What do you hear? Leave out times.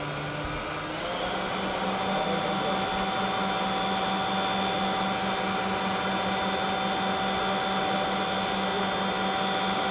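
Electric ducted fan units (70 mm, 11-blade) of a model jet airliner running with a steady whine.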